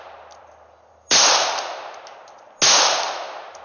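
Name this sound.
pistol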